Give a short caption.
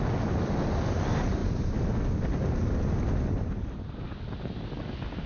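Wind buffeting a head-mounted GoPro 5's microphone during a downhill ski run, a loud rumbling rush with the hiss of skis on snow.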